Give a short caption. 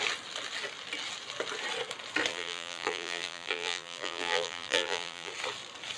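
A spatula stirring and scraping scrambled egg around a hot pan in quick, repeated strokes, with the egg frying and sizzling.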